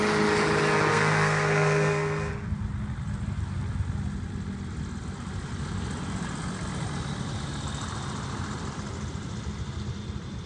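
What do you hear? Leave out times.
Propeller-driven ultralight aircraft's engine droning overhead with a steady note.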